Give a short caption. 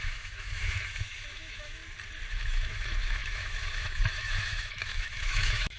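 Skis sliding and scraping over packed snow during a downhill run, with a low rumble on the microphone.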